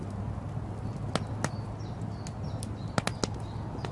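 Wood campfire crackling: scattered sharp pops and cracks, several in quick succession about three seconds in.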